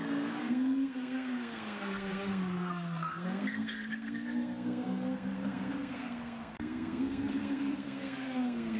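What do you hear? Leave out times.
Honda Civic's B16A2 1.6-litre VTEC four-cylinder being driven hard round a course, its revs climbing and dropping again and again between corners, with short tyre squeals in the turns.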